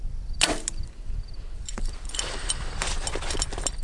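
A Mathews VXR compound bow is shot once about half a second in: a single sharp snap of the string with a short ring. From about two seconds on come clicks and rustling as binoculars are handled. A steady low rumble of wind on the microphone sits under it all.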